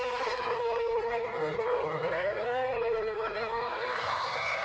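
Formula 1 car engines (2010-era 2.4-litre V8s) running on track, a high, steady whine whose pitch glides slowly. Two engines are heard at once: one falls in pitch over the first few seconds while another rises through the second half.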